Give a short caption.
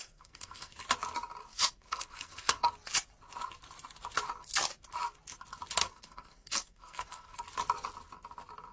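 Adhesive tape being pulled off its roll in repeated short rasping pulls, mixed with sharp clicks and taps from handling.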